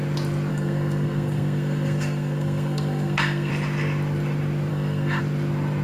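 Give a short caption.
Steady low electrical hum, with a few faint taps and clicks of a knife and hands handling lamb spleen on a wooden cutting board.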